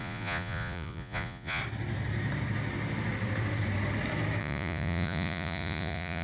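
A few sharp clinks of a metal spoon against a steel bowl, about half a second in and twice about one and a half seconds in, over a steady low hum.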